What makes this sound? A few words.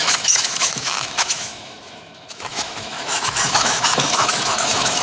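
knife cutting foam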